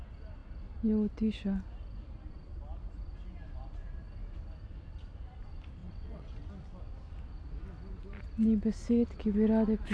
sonopoetic path, maribor - walking poem